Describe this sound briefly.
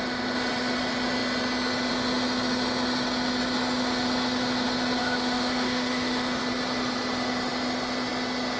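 CNC router milling a 3/16-inch aluminium sheet: the spindle runs with a steady whine over the hiss of the cutter and the dust-collection vacuum.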